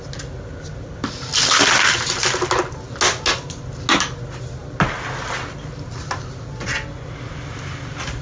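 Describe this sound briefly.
Dirt and debris emptied from a vacuum's clear dust canister into a plastic tub.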